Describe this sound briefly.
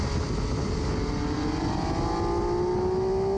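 MV Agusta F3 675's three-cylinder engine under way, its note climbing in pitch several times as the bike accelerates and dropping back between pulls, under heavy wind rush on the microphone.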